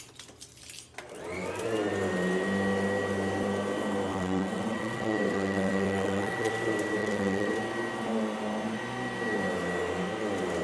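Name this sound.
vacuum cleaner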